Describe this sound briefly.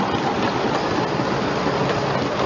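7mm-scale model train of coaches running along the track: a steady rolling rumble with light clicking from the wheels over the rail joints, getting a little louder as the coaches pass close by.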